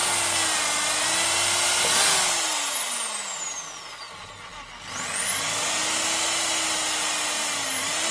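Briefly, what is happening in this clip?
Electric power drill boring holes through a 4-inch PVC pipe.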